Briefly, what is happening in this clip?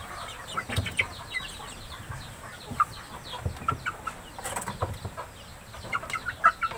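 Young 50-day-old native chickens peeping in many short, high, falling cheeps as they crowd and peck at a plastic feed trough, with a few sharp taps mixed in.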